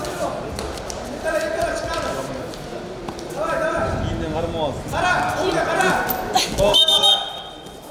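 Voices shouting during a belt-wrestling bout in a large, echoing hall. About six and a half seconds in there is a sharp thud, the loudest sound, followed by a brief shrill high tone.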